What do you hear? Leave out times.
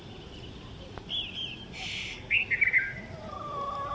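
Birds chirping in short high phrases, several dropping in pitch.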